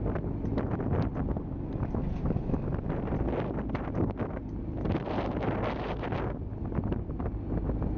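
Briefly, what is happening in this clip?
Wind buffeting the microphone in gusts, over a steady low rumble.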